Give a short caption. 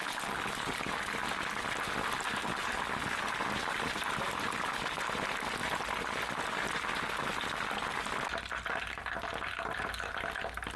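Starch-battered pork pieces deep-frying in oil.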